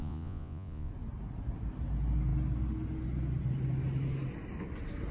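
A motor vehicle's engine running, a low steady hum that swells for a couple of seconds in the middle and then eases off.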